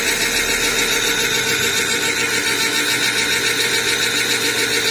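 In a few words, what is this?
can opener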